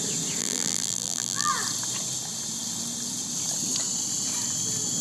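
Pug lapping water from a thin jet out of a hose nozzle, against a steady high insect chorus, with a brief chirp about one and a half seconds in.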